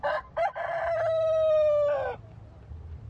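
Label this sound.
rooster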